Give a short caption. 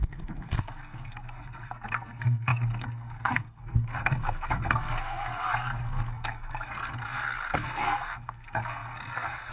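Water rushing and slapping along the hull of an Optimist sailing dinghy under way, with frequent knocks and bumps through the boat, picked up by a camera mounted on the hull.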